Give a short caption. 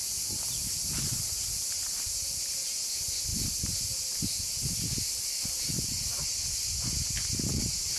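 Steady high-pitched chorus of cicadas.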